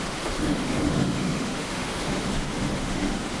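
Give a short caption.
Heavy rain beating on a vehicle's roof and windows, heard from inside as a steady rushing hiss.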